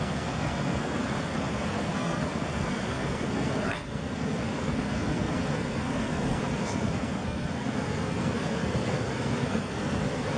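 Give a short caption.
Waterfall: a steady, loud rush of whitewater pouring over a wide, stepped rock cascade.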